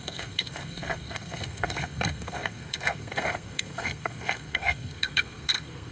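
Metal spoon scraping and clinking against the inside of a mortar as pounded chili sauce is scooped out into a bowl. The sharp, irregular clicks come a few a second and stop about five and a half seconds in.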